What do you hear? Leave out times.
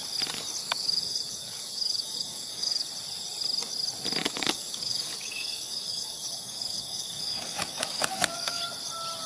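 Steady, high-pitched chorus of insects.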